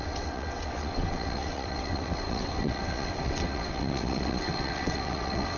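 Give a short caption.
GM-EMD GT26CW-2 diesel-electric locomotive idling.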